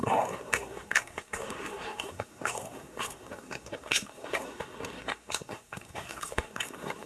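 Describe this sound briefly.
Close-miked mouth sounds of a person chewing shrimp rose pasta: a dense, irregular run of quick clicks and smacks that carries on without a break.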